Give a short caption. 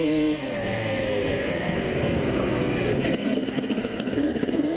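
Motocross dirt bike engine ridden hard, heard from the bike itself: its pitch climbs and drops again and again as the rider accelerates, shifts and rolls off through the corners.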